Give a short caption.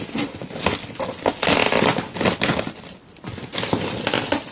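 A cardboard shipping box being opened with scissors: irregular snips and scrapes through packing tape and cardboard, tape tearing, and plastic wrapping crinkling, in short uneven bursts.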